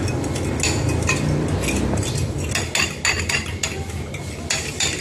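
Metal utensil clinking against a ceramic bowl while beaten egg is stirred. A few scattered clicks at first, then quicker, regular taps from about halfway, the loudest near the end.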